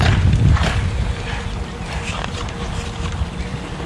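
Hoofbeats on soft arena dirt from a cutting horse working a cow. Loudest in the first second, then quieter.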